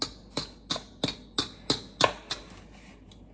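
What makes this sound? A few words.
knife on ice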